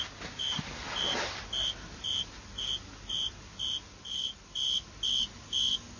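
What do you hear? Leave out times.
Male Oecanthus henryi tree cricket calling.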